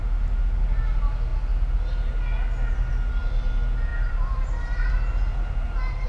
all the mornings of the ... - jul 31 2013 wednesday 08:26